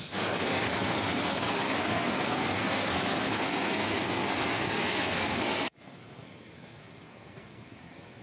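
Rushing mountain stream tumbling over rocks, a loud steady rush of water. It cuts off abruptly about five and a half seconds in to a much fainter steady hiss.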